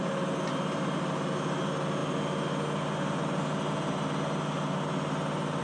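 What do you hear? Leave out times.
Steady mechanical hum with an even hiss over it, unchanging, with no distinct knocks or clicks.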